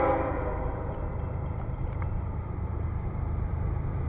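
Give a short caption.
Locomotive air horn sounding a chord of several steady notes.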